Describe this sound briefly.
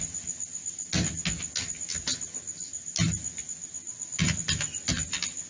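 Keystrokes on a computer keyboard as a word is typed letter by letter: irregular single clicks and quick runs of several. A faint steady high-pitched whine sits underneath.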